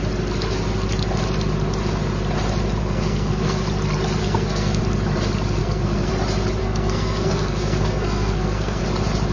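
A boat's engine running steadily with an even low hum.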